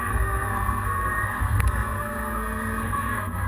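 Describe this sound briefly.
Peugeot 106 rally car's engine heard from inside the cabin at full stage speed, the revs climbing through long pulls and dropping back at gear changes over a heavy low rumble of drivetrain and road noise.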